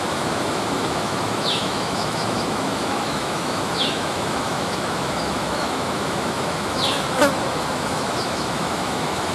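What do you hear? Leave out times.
Steady insect buzzing.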